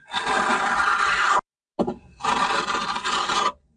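A hand trowel scraping as it spreads wet stucco across a concrete-block wall: two long strokes, each over a second, each stopping sharply.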